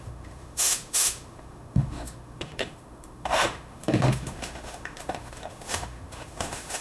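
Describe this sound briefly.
Hands handling a cardboard Panini Prizm trading-card retail box and its wrapped packs: flaps opened, packs pulled out and set down in a stack. Scattered clicks and a few sharp knocks, with stretches of soft rustling.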